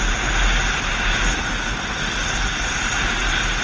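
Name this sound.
wind noise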